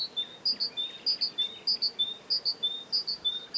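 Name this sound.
bird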